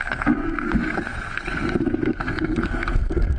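Muffled underwater sound picked up by a camera held below the surface: a steady rushing noise with many small scattered clicks and knocks.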